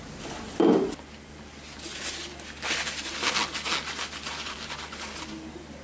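A single dull knock about a second in, then paper towel rustling and rubbing against hollowed, wet eggplant pieces as they are patted dry in a plastic bowl.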